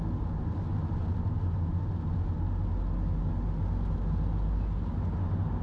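Steady low rumble of a car's engine and tyres on the road, heard from inside the cabin while driving at speed.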